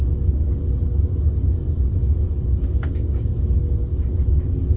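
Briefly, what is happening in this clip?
Steady low rumble of a KTX-Sancheon train running, heard inside the passenger cabin, with a faint steady hum and a few light clicks.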